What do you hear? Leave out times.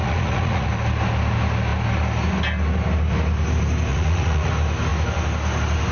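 Fishing boat's engine running steadily, a loud low drone.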